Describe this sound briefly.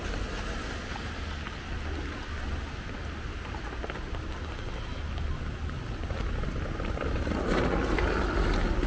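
Street traffic on a rain-wet road: a steady hiss of tyres on wet tarmac over a low rumble.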